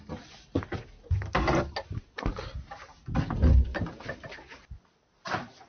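Irregular footsteps, knocks and rustling of a person walking through doorways with a hand-held camera, the loudest thump a little under four seconds in.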